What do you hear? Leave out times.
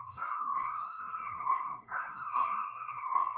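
Dogs giving a long run of short, high-pitched cries.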